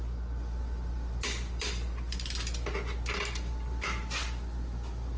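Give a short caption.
Ratchet of a long torque wrench clicking in short runs of quick clicks, again and again, as the main bearing cap bolts on an LS engine block are tightened. A steady low hum runs underneath.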